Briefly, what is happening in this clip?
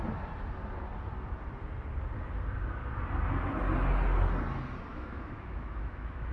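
Road traffic: about six vehicles pass one after another, each a swell of tyre and engine noise that rises and fades, over a steady low rumble.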